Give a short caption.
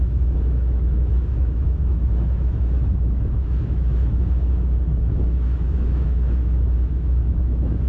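Steady low rumble of a boat under way at sea, with wind buffeting the microphone and water rushing past the hull.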